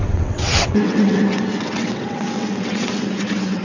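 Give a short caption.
Scraping and rubbing from hand work on miniature building materials. The sound changes abruptly several times.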